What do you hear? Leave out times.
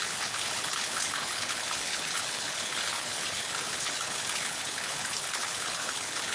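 Heavy rain falling steadily: a dense, even hiss of drops with countless small individual splashes ticking through it.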